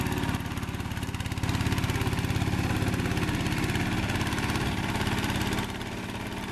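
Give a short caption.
Kubota 11 hp single-cylinder diesel engine of a two-wheel hand tractor running steadily under load, as its double cage wheels churn through a flooded rice paddy.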